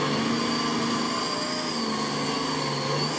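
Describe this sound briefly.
Modified off-road 4x4's engine revving under load as the vehicle drives up out of deep mud.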